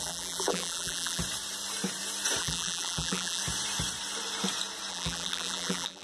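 Raw chicken pieces dropping into hot oil in an aluminium pot, the oil sizzling steadily with scattered pops and crackles.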